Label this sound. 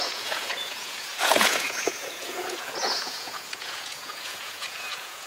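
outdoor ambience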